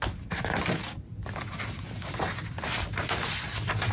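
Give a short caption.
Paper pages of a handmade junk journal being turned and smoothed by hand: a string of quick paper rustles and flaps as the pages flip over.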